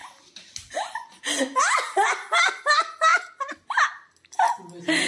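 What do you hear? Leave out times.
Laughter.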